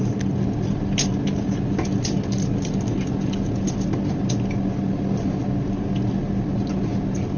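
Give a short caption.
Eating sounds at close range: scattered small crisp clicks and crackles from fingers picking apart crispy fried tilapia on aluminium foil and from chewing it.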